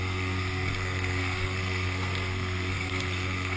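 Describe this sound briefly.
Small outboard motor running steadily, pushing an inflatable dinghy through choppy water, with water rushing and splashing along the hull.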